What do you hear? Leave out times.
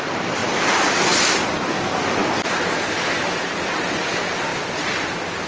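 Sea water rushing and splashing past a moving boat, with wind buffeting the microphone in repeated gusts and a low, steady engine hum underneath.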